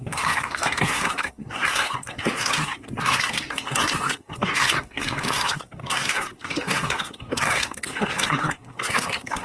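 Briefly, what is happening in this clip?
Electrolux LTM15 15 kg top-load washing machine agitating a double blanket at medium water level: water sloshing and splashing in quick, regular surges as the agitator swings back and forth.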